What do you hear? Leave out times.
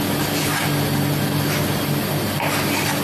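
A kitchen knife cutting canned mushrooms into quarters on a wooden cutting board: a few faint, scattered taps and scrapes of the blade on the board, over a low steady hum.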